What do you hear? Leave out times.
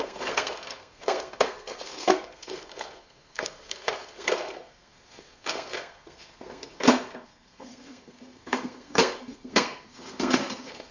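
Rummaging by hand through a tray and box of small rotary-tool bits and accessories: irregular clicks, rattles and rustles of small hard items and plastic.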